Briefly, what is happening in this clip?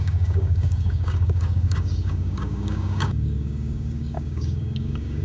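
Small metal clicks and scrapes of a nut driver working the terminal nuts on a water heater's heating element, over a steady low hum.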